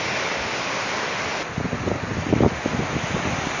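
Rough sea breaking on a rocky shore, a steady wash of surf, with wind blowing across the microphone; from about halfway the wind buffets the microphone in gusts.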